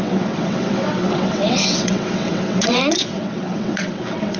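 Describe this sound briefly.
Plastic Lego pieces being handled and fitted together: small clicks and taps.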